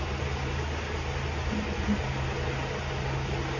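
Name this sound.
background noise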